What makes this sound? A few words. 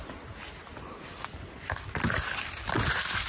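rustling leaves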